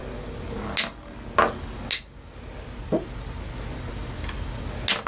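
Two Beyblade spinning tops clashing in a plastic stadium: about six sharp, ringing clacks, roughly a second apart, as they trade light hits.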